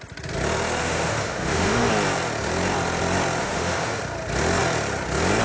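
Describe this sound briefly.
Honda Helix 250 scooter's single-cylinder four-stroke engine, running with dish soap in place of its oil: idling.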